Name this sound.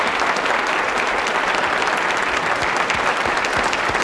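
audience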